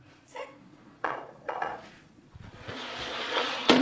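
Glassware and a bottle knocking down on a hard counter a few times, then a wooden chair scraping across the floor as it is pulled out, ending in a sharp knock near the end.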